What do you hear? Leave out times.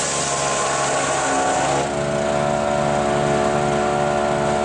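Haecksler compact wood chipper's engine running steadily while conifer branches are fed through it, with a hiss of shredding that comes and goes.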